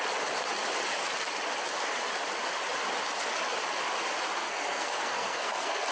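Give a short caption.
Fast-flowing river rushing steadily.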